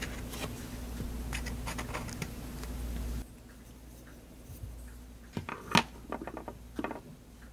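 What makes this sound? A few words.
fountain pen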